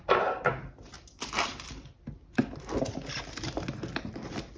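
Cellophane shrink-wrap crinkling and tearing as it is peeled off a cardboard box, in irregular rustling bursts with the box being handled.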